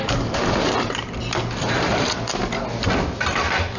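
Kitchen work clatter: irregular knocks and clicks of hard objects on wood and metal, over a steady low hum.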